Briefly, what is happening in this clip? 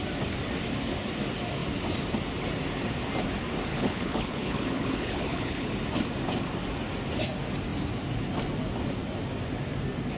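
Narrow-gauge (891 mm) steam train heard from on board.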